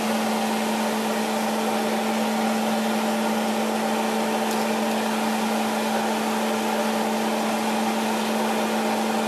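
A steady motor hum with a constant low tone and an even hiss over it, like a kitchen fan or appliance running.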